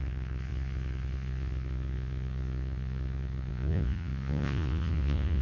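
Triumph Rocket III Roadster's 2.3-litre inline three-cylinder engine idling steadily in neutral, then revved with three quick throttle blips in the second half, each rising in pitch and falling back.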